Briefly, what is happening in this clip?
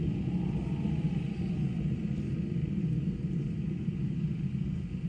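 Shaheen-III missile's solid-fuel rocket motor heard from the ground as a deep rumble that slowly fades as the missile climbs away.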